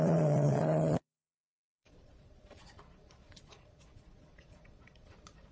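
A dog growling loudly for about a second, then cutting off abruptly. After a short gap come faint, scattered light clicks and taps over a low room hum.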